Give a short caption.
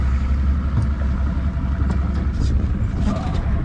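Boat's outboard motor running steadily as the boat trolls.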